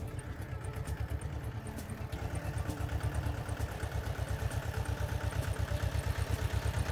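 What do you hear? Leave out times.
Mahindra Jivo 245 DI mini tractor's two-cylinder diesel engine running steadily under load as it pulls a tine cultivator through soil.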